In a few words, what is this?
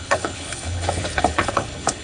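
hand tools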